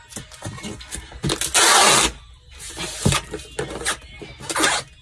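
Packing tape pulled off the roll onto a cardboard box: one loud rip lasting about half a second, about two seconds in, followed by shorter, softer pulls and rubbing as the tape is pressed down.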